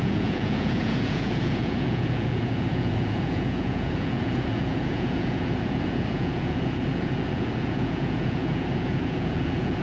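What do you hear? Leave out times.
A Nagoya city bus running, heard from inside the cabin.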